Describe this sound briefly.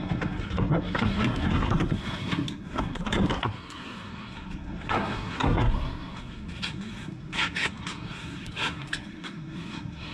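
Rummaging through a dumpster: plastic bags and packaging rustling and crinkling, with irregular knocks and clatter of things being moved about.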